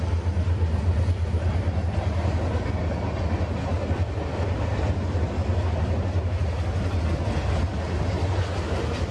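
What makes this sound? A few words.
freight train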